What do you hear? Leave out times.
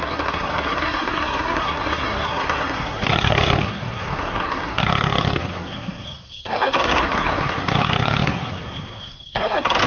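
Tractor engine running with a low chug that swells and fades, cut off abruptly and resumed several times.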